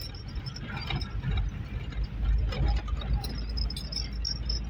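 Vehicle driving on a rough dirt track, heard from inside the cabin: a low engine and road rumble that grows louder about halfway through, with small loose items rattling and clinking over the bumps.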